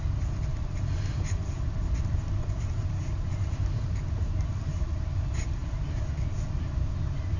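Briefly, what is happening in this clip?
A wooden pencil writing numbers on paper: short, irregular scratching strokes with brief pauses between them. A steady low hum runs underneath.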